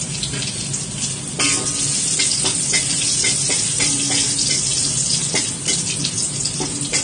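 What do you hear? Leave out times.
Minced garlic sizzling in hot oil in a metal wok, a steady hiss dotted with many small crackles and pops, at the early sautéing stage before the garlic browns. A spatula stirs and scrapes against the wok now and then.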